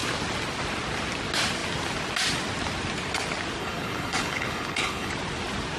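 Steady rain hissing through forest, with about six sharp taps of heavy drops landing on leaves close by; the loudest tap comes about two seconds in.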